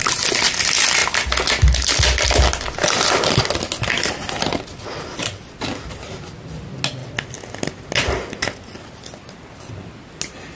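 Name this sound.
dog chewing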